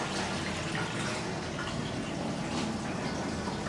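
Bicarbonate solution being poured from a plastic bucket through a mesh strainer into a plastic jerrycan: a steady run of liquid.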